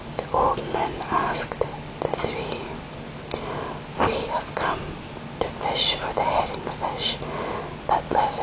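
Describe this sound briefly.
Whispered speech, continuous, with hissing sibilants and a few soft clicks, over a faint steady low hum.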